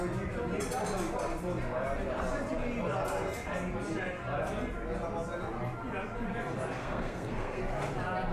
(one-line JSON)
{"title": "The Dorset, Cafe, Brighton - The Dorset, Cafe - Friday Afternoon", "date": "2010-02-05 19:02:00", "description": "Friday afternoon, The Dorset Cafe, Brighton", "latitude": "50.83", "longitude": "-0.14", "altitude": "21", "timezone": "Europe/London"}